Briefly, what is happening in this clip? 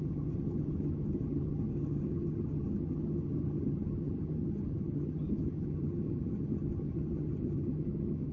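Steady low drone inside the cabin of a Boeing 737-800 climbing out after takeoff: its CFM56-7B engines at climb power and air rushing past the fuselage, even throughout.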